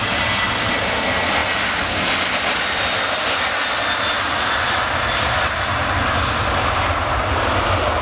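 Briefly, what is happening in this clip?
Jet engines of a Ryanair Boeing 737-800 running steadily as the airliner rolls along the runway and lines up to depart.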